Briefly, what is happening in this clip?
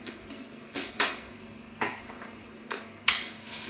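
Screwdriver and small metal parts clicking and tapping inside an opened microwave oven's metal chassis while its grounding screw is unscrewed. Scattered sharp clicks come at irregular intervals over a steady low hum.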